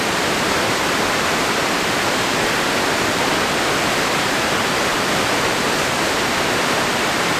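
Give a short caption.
Crystal River rushing steadily over rocks: an even hiss of fast-moving water that does not change or break.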